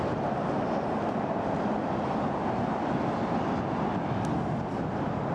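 Steady, even roar of road traffic on the surrounding elevated expressways mixed with wind buffeting the microphone.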